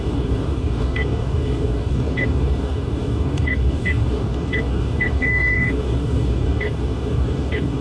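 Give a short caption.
Key-press beeps from a Panasonic KX-TG9333 cordless handset as its buttons are pressed through the settings menu. The beeps are short and high, some alone and some in quick runs, with three longer beeps along the way, heard over a steady low hum.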